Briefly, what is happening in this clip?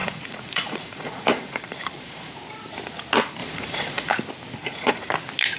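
Close-up chewing and crunching as a thick creamy dessert with crunchy bits is eaten by spoon from a glass.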